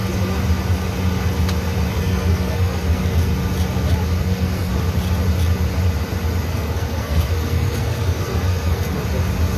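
Cabin noise inside a Bombardier CRJ900 moving slowly on the ground: a steady low rumble from its rear-mounted General Electric CF34 turbofans and the airframe, with a faint steady hum above it, neither rising nor falling.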